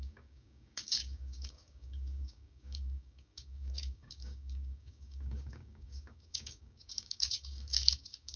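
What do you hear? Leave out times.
Starburst chew's wax-paper wrapper being picked open and unwrapped by fingers.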